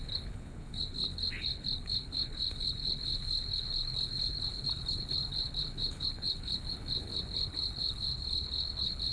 Early in the morning, At the lake, Insects sounds
Binaural recordings, Sony PCM D50